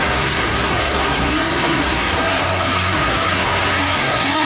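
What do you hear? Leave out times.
Electric air blower running steadily: a loud, even whirring with several constant tones.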